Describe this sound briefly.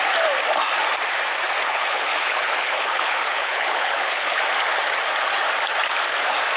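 Small mountain stream running shallow over a stony bed, a steady rush of water through the riffles, with a few light clicks now and then.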